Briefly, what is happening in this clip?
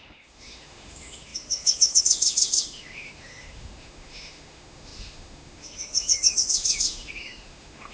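Birdsong.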